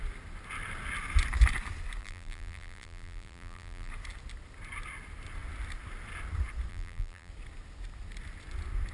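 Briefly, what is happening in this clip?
Turns through deep powder snow on a fast descent.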